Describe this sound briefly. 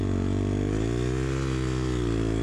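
Enduro motorcycle engine running under throttle while riding through snow, the revs rising and falling again and again.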